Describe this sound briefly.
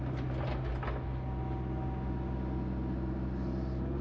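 Diesel engine of a compact earthmoving machine running steadily while it works, with several clanks and knocks from the machine scattered through, in clusters.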